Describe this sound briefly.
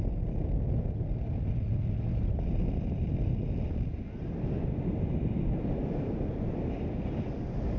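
Wind rushing over a GoPro's microphone in paraglider flight: a loud, steady, low rumble of airflow buffeting.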